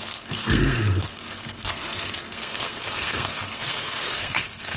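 Clear plastic packaging bags crinkling and rustling as they are handled and pulled open, with a sharp click near the end.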